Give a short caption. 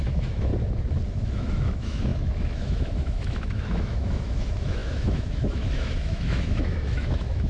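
Wind buffeting the microphone of a mountain bike rider's camera while riding, a loud steady low rumble, with frequent scattered clicks and rattles from the bike on the rough trail.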